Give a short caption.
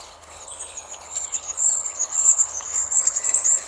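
Songbirds singing in a forest.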